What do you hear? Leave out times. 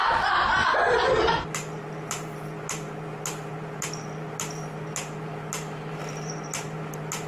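A person laughing.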